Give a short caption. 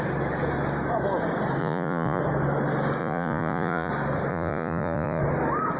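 A police water-cannon truck (a Rochabús) running with a steady engine hum under a dense, continuous rush of noise.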